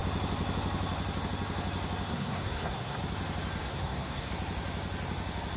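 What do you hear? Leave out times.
Large band sawmill running steadily, its blade ripping a wood slab lengthwise.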